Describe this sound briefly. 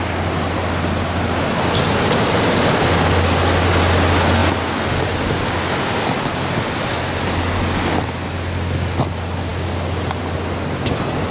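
Sea surf washing and breaking among shoreline boulders: a steady rushing noise, with a low rumble of wind on the microphone that swells and drops.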